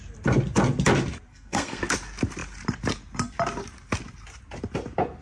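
Axe splitting firewood on a log chopping block: three heavy strikes in quick succession near the start, then a long irregular run of lighter knocks as the wood is chopped smaller and the pieces clatter.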